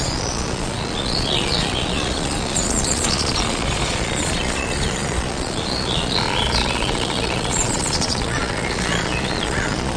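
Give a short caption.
Forest ambience: many small birds chirping and calling over a steady background hiss.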